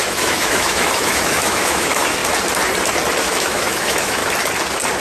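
Audience applauding, a steady dense clapping that stops suddenly at the end.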